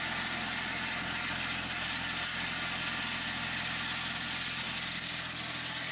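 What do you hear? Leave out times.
Yanmar F16 compact diesel tractor running steadily while driving a 115 cm PTO rotary mower through grass.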